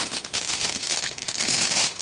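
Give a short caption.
Thin, translucent pattern paper being pulled and torn away from tailor's-tack threads on fabric.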